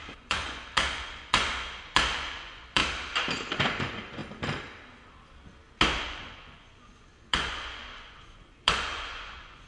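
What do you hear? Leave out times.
Hammer blows on steel, driving steel wedges into the gap of a steel security door in a forced-entry attack. There are about a dozen sharp metallic strikes, each ringing out.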